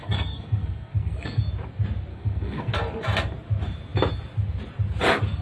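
Knocks and clicks of a circuit board and tools being handled on a wooden workbench, a handful of separate taps with the loudest about five seconds in, over a low pulsing of two or three beats a second.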